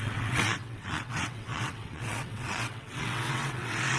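Monster truck engine running with a steady low note, revved in repeated short bursts as the truck drives at and onto a row of cars.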